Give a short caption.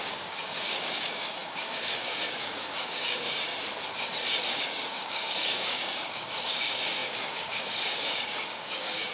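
Trenitalia Pendolino tilting electric train passing close on the track.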